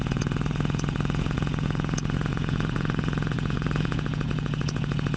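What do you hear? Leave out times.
Paramotor engine running steadily in flight, a loud even drone with a strong low hum.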